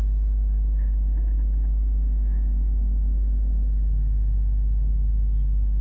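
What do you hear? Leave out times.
Steady low rumble of city street ambience with traffic, plus a thin steady high whine.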